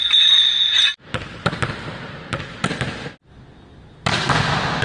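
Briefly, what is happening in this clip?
A volleyball struck hard in a large, echoing gym.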